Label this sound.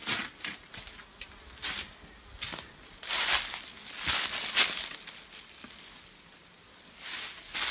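footsteps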